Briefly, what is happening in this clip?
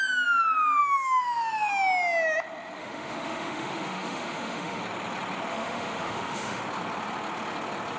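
Fire engine's siren wailing.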